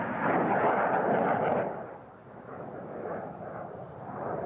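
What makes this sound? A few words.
jet aircraft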